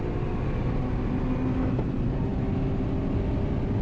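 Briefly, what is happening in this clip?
Honda Civic Type R FN2's 2.0-litre four-cylinder i-VTEC engine heard from inside the cabin at track pace, its pitch repeatedly climbing and dropping as the car accelerates and slows through the corners, over a steady rush of road noise.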